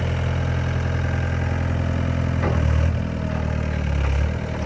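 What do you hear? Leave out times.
Dieci MiniAgri 25.6 telehandler's diesel engine running steadily while its boom is lowered.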